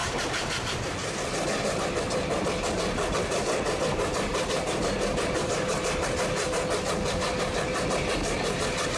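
Narrow-gauge steam locomotive working under steam with its train, the exhaust beat coming as a fast, even rhythm of about eight beats a second. A steady single tone runs through the noise from about one and a half seconds in until near the end.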